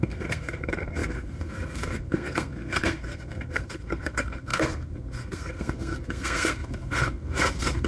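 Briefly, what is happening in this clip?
Hands handling a Galaxy Z Fold 6 phone and its packaging: soft rustling broken by irregular sharp clicks and taps.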